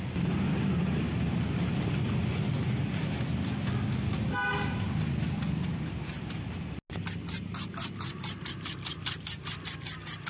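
A wire whisk beating curd in a clay bowl, in quick regular strokes about four a second during the second half. Before that, a low rumble of passing traffic with one short car-horn toot about halfway through.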